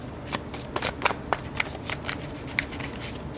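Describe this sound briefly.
A tarot deck being shuffled by hand: a long run of quick card flicks and snaps.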